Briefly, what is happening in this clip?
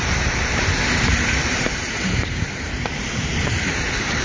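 Wind blowing across a handheld phone's microphone: a steady rushing noise with a heavy low rumble that swells and dips.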